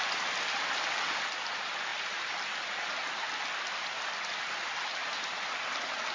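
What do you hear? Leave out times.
Steady rain falling in a forest, an even hiss of drops with no letup.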